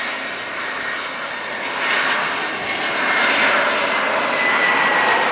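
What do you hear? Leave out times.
Airbus A320's twin jet engines at approach power as the airliner passes low on final approach.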